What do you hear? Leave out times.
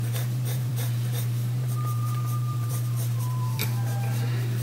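Pencil scratching and rubbing on drawing paper in many light sketching strokes as an oval outline is drawn, over a steady low hum.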